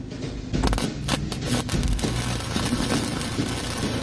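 Wire-feed welder's arc crackling steadily as it runs a bead along steel angle iron, starting about a second in.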